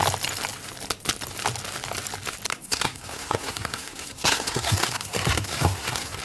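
White gym chalk blocks crushed and crumbled between the fingers: dense crunching and crackling, with sharper cracks as pieces break off, the loudest about four and a half seconds in.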